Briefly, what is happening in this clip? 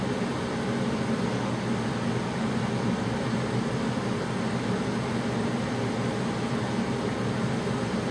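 A room heater running, giving a steady, even noise with a low hum underneath.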